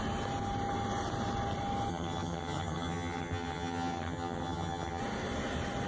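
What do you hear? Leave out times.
Jet aircraft taking off and climbing away: a steady engine roar with a constant higher tone running through it.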